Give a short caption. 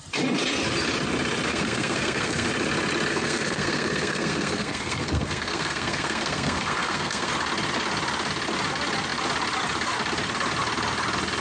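Motor-vehicle engine idling with a steady, even drone.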